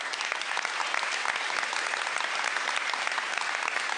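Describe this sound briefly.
Audience applauding.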